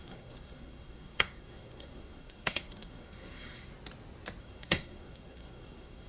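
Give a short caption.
Lock pick and tension wrench working in the pin-tumbler cylinder of a solid-brass American padlock.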